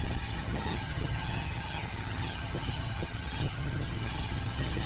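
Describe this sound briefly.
Honda SP 125's 124 cc single-cylinder engine running as the motorcycle rides over a rough dirt track, with scattered knocks and rattles from the bumpy ground.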